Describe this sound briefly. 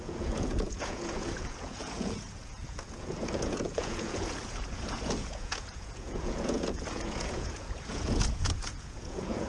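Rowing a double scull.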